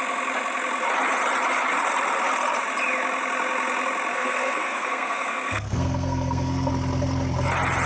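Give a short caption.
Engine sound laid over toy tractors.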